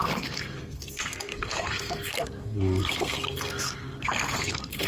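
A small boat moving slowly through calm water, with water dripping and lapping at the hull. Under it runs a faint steady hum from a distant boat motor, and a brief low call is heard about three seconds in.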